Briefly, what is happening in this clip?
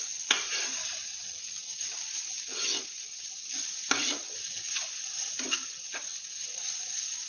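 Spatula scraping and stirring a coarse ground green pea and spice mixture in a nonstick frying pan, with irregular strokes and a few sharp taps. Under it runs a steady sizzle from the mixture frying on the heat.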